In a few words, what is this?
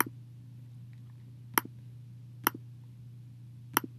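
computer mouse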